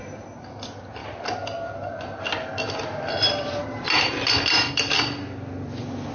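Long steel bolt being slid through the holes of a steel engine-mount bracket, metal clicking and scraping on metal, with a cluster of sharp ringing clinks about four to five seconds in.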